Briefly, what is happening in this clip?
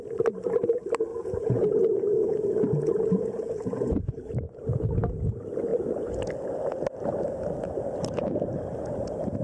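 Muffled underwater sound picked up by a submerged camera: a steady drone with moving water, rumble and occasional clicks.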